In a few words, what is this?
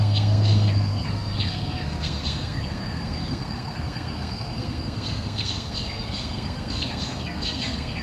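birds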